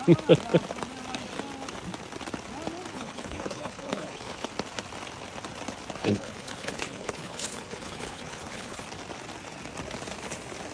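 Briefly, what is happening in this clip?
Steady rain falling on a nylon tarp overhead, many separate drops ticking on it, with water dripping from its edge.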